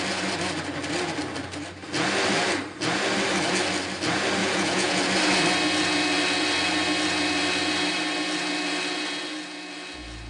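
Power saw running loudly with a harsh, hissing whine, its motor pitch wavering as it is loaded; it eases off near the end.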